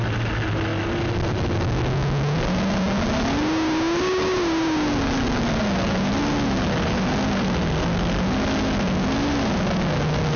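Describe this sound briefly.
FPV racing quadcopter's brushless motors and propellers whining, the pitch gliding up and down as the throttle changes, over a constant rushing hiss of propeller wash and air.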